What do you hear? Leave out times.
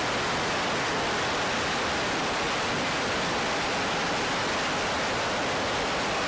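A long string of red firecrackers exploding in a continuous rapid crackle that blurs into one dense rattle.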